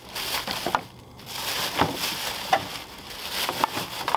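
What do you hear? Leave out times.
Hands rummaging through a plastic storage tote: plastic bags and paper crinkling and rustling in uneven bursts, with small items clinking and knocking among them.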